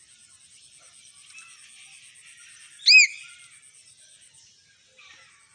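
Common hill myna giving one loud, short whistled call about two and a half seconds in, over a faint steady high buzz and soft scattered chirps.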